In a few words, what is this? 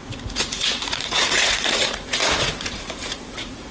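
card pack wrapper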